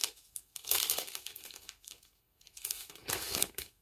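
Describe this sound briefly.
Clear plastic wrapping around a set of photo prints crinkling as it is handled.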